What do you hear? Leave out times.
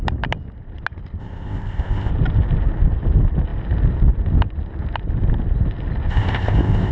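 Mountain bike rolling down a gravel forest trail: tyres crunching over stones and the bike rattling with constant sharp clicks, while wind rushes over the microphone.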